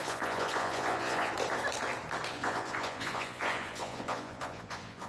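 A small audience clapping, a quick run of claps several times a second that thins out and grows quieter toward the end.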